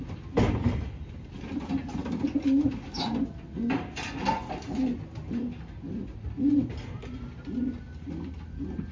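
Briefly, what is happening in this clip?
Racing pigeons in a loft cooing over and over, the low coos overlapping, with a few sharp knocks among them.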